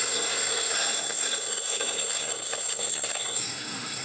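Alarm clock going off, ringing steadily for about three and a half seconds and then cutting off suddenly.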